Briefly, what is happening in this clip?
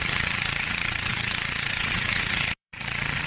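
An engine running steadily with a low hum, broken by several abrupt cuts.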